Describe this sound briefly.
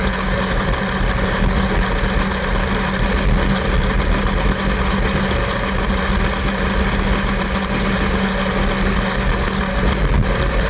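Racing lawnmower's engine running hard, heard close from onboard.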